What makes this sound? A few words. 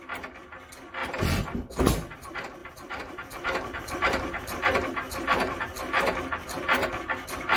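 hit-and-miss engine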